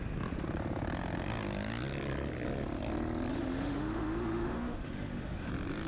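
2023 KTM 250 SX-F's single-cylinder four-stroke engine being ridden hard on a dirt track. Its pitch rises and falls several times as the throttle is opened and closed through the ruts and a corner.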